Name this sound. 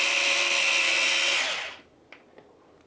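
food chopper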